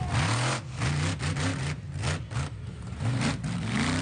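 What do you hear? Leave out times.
Monster truck engine revving in short rising bursts.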